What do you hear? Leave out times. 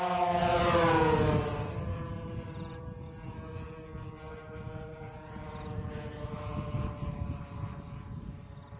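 Radio-controlled scale model Lockheed Constellation, its four propeller engines droning steadily in flight.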